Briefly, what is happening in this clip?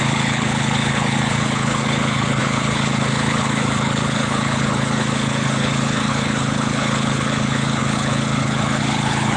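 FTG 7700E petrol generator's 13.5 hp engine running steadily at constant speed.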